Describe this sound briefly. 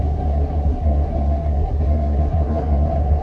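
NABI 42 BRT transit bus heard from inside the passenger cabin while driving.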